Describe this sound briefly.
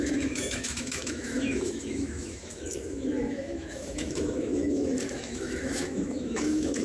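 Domestic pigeons cooing, a faint, low rolling murmur that keeps going.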